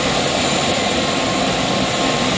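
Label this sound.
aircraft engine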